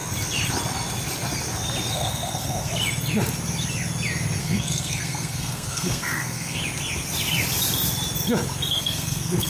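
Rural field ambience: scattered bird chirps over a steady background hum, broken by two short knocks about three and eight and a half seconds in.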